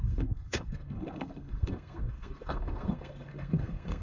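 Short knocks and clicks of a fiberglass deck hatch lid and gear being handled on a boat, the sharpest click about three-quarters of a second in, over a low rumble of wind and water.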